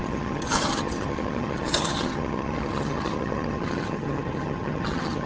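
Crunchy snack being chewed, a couple of short crunches about a second apart, over a faint steady hum.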